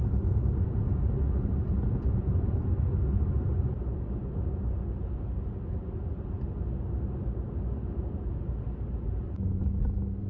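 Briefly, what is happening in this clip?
Car driving, heard from inside the cabin: a steady low rumble of engine and tyres.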